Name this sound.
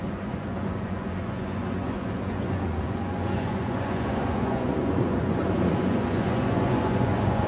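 streetcar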